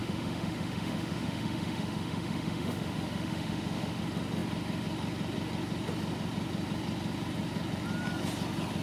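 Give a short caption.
A steady low drone from an idling engine that never changes in pitch or level, with no barking heard.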